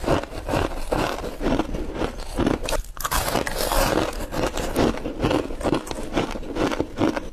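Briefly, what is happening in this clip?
Close-miked biting and chewing of soft freezer frost chunks: a dense, continuous run of crunches as the packed frost is crushed between the teeth.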